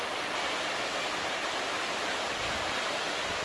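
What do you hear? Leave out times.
Aya waterfall, a 14-metre fall over rock, rushing steadily.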